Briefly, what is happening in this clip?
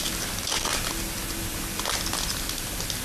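Foil trading card pack wrapper crinkling and tearing as it is opened, with cards handled.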